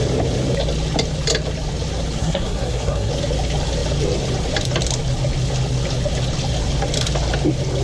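Steady low mechanical drone of background noise, with a few light clicks from a hand tool working a bolt on the car's underside.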